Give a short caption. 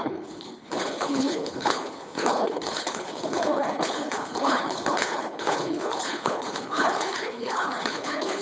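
Children's tap shoes clicking on a hard floor in irregular, overlapping taps from several dancers, with voices talking throughout.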